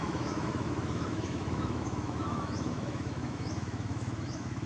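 A steady low engine drone. Over it, a short high rising chirp repeats about every 0.8 seconds.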